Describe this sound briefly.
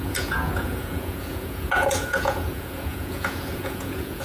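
Scattered small clicks and taps, about a dozen at irregular intervals, from a screwdriver working the pickup height screws and fingers pressing the strings down onto the frets of an electric guitar.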